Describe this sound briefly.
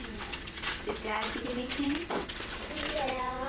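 Young children's voices babbling and murmuring in short, wordless stretches.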